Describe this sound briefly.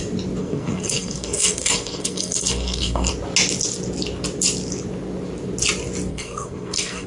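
A person eating instant ramen noodles: soft chewing and short mouth smacks.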